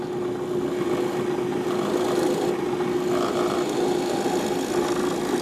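Drill press running with a twist bit boring into a small carved wooden bird's head: a steady motor hum under the scrape of the bit cutting wood. The sound cuts off just before the end.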